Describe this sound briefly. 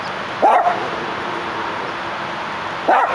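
Dachshund barking.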